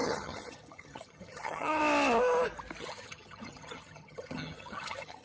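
Water splashing around a man's legs as he wades into freezing glacier water. About one and a half seconds in comes his loud cry, lasting under a second and falling in pitch: a reaction to the cold.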